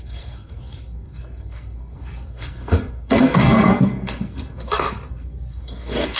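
A metal spoon scraping pounded shallot, garlic and chili out of a granite mortar and clinking against a stainless-steel mixing bowl, with a louder burst of handling noise about three seconds in.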